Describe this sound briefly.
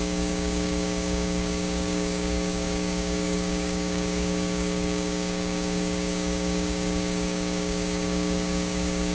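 Steady electrical mains hum with a buzzy edge and a faint hiss, unchanging throughout, coming through the sound system's audio feed.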